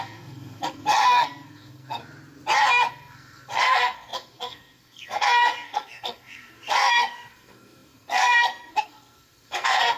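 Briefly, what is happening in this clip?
Chickens clucking.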